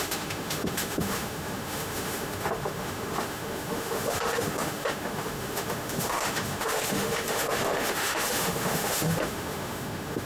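Kittens squirming in a heap on a cushion and pet sheets: soft scattered rustles and small muffled sounds over a steady hiss, busiest about four seconds in and again from about six to nine seconds in.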